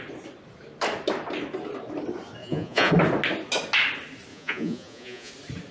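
Pool balls clicking sharply as the rolling cue ball hits an object ball, which is then pocketed. A series of louder knocks and thuds follows about two and a half to three and a half seconds in.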